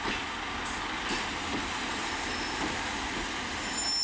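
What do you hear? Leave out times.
Two-car diesel multiple unit running into the station with a steady rumble.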